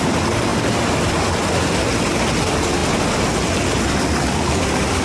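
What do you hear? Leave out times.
Shallow stream rushing and splashing over rocks, a steady, full noise of white water.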